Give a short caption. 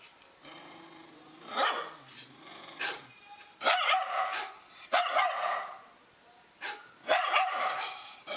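Dogs barking and growling in repeated bursts: a dog barking in a video played through computer speakers, with a rat terrier barking back at the screen.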